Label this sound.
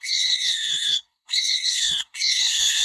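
animal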